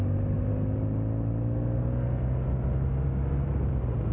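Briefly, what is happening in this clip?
BMW R1200GS Rallye's boxer twin engine running steadily at road speed under a constant rush of wind and road noise. Its note shifts in pitch with the throttle, climbing a couple of times as it pulls.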